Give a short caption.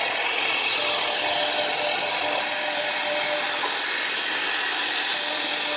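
CNC router spindle running steadily as its bit cuts outlines into a plywood sheet. The whine is even, with a mid-pitched tone that comes and goes.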